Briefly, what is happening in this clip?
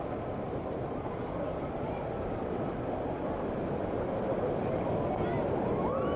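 Rushing whitewater of a river rapid, a steady wash that slowly grows louder.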